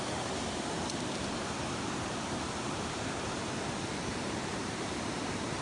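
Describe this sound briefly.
Upland river running fast over rocks: a steady rush of flowing water, with a few faint ticks.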